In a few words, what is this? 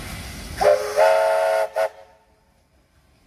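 steam train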